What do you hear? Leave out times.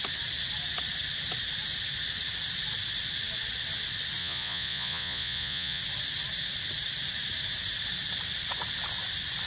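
Steady, unbroken chorus of forest insects.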